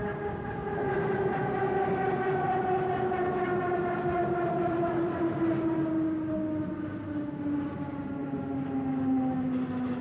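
Berlin S-Bahn class 485 electric multiple unit's traction motors whining as the train slows for a station: a stack of tones falling steadily in pitch over the rumble of the wheels on the track.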